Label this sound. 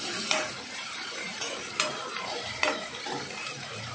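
frying onions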